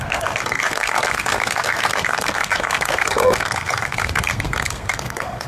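Audience applauding, with many hands clapping and a voice or two among them; the clapping stops suddenly just before the end.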